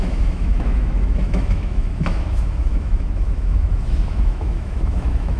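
Steady low rumble on the microphone, with a few faint knocks and clicks, the clearest about one and a half seconds in.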